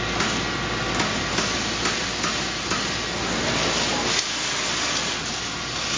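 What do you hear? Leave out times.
Strippit Fabri Center 1000SX CNC turret punch press punching sheet metal: an irregular run of sharp metallic strikes, several close together at times, over a steady machine hiss and hum.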